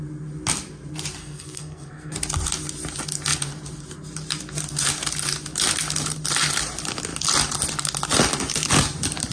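Foil trading-card pack wrapper being torn open and crinkled by hand. The crackling builds, with the loudest sharp tears and crinkles in the second half.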